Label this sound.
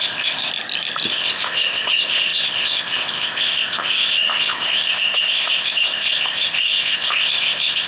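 animal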